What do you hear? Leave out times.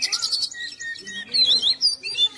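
Oriental magpie-robin singing continuously: a run of varied whistles and chirps broken by four long, very fast rattling trills.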